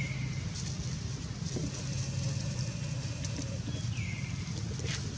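Steady low rumble of a running engine, with dry leaves rustling and crackling now and then as baby macaques wrestle in the litter. Twice, about four seconds apart, there is a short high call that drops in pitch and then holds.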